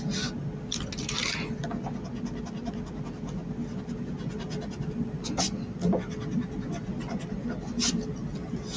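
Pencil lead scratching on paper in several short strokes drawn along a plastic ruler, with pauses between them. A low steady hum runs underneath.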